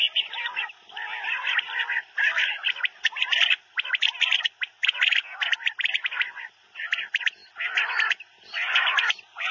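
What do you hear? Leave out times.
Common quail (Coturnix coturnix) calling over and over.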